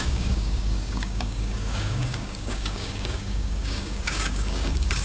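Light clicks and short scraping rustles of wire and a soldering iron being handled over a plastic telephone-handset shell, the louder rustles about two thirds of the way through, over a steady low hum.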